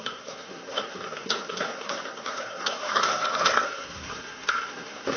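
Light clinks and scrapes of ceramic and plastic as the flush push-button is worked loose from a Jacob Delafon toilet cistern's ceramic lid, with a louder knock near the end.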